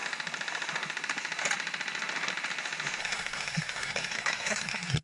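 Fast, even rattle of airsoft guns firing on full auto, with a few sharper clicks. Near the end comes one loud crack, and then the sound cuts off abruptly.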